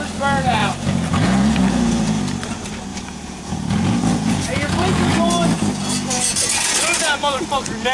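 A small car's engine idling steadily under people talking and laughing, with the voices the loudest thing throughout.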